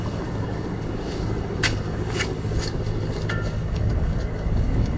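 Ground fire in forest leaf litter crackling: a few scattered sharp snaps, the loudest about two seconds in, over a steady low rumble.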